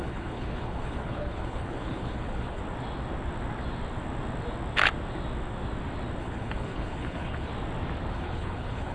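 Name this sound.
reversing alarm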